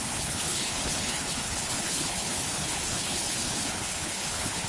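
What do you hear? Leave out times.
A large waterfall on a mountain torrent.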